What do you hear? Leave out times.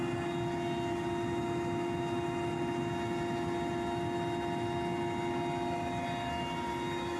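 Loud, steady cabin noise of a Mil Mi-8-family transport helicopter in cruise flight: a constant turbine whine of several steady tones over a dense low engine and rotor noise.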